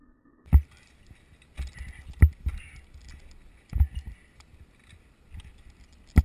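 Climbing spurs (gaffs) being kicked into the bark of a pine trunk, each strike a sharp knock with a heavy thud, about one every second or two, then three quick strikes near the end.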